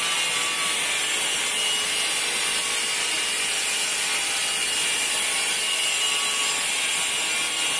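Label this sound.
power tool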